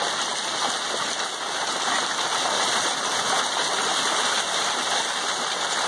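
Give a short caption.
Small hailstones falling steadily and pelting a concrete porch, a dense continuous hiss of countless tiny impacts.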